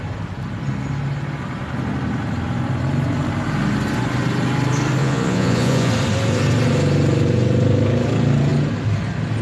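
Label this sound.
traffic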